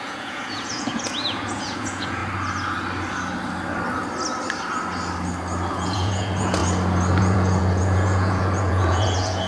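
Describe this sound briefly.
Outdoor ambience of small birds chirping and trilling on and off throughout.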